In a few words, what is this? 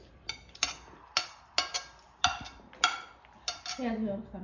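cutlery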